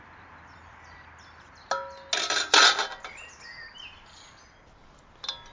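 Metal Omnia oven pans being handled and set down on a concrete table. A ringing metallic clink comes about two seconds in, followed by about a second of loud scraping clatter, then a lighter ringing clink near the end. Birds chirp faintly in the background.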